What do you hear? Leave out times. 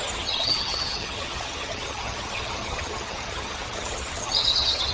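Wild songbirds chirping and calling in short, high notes over a steady outdoor hiss.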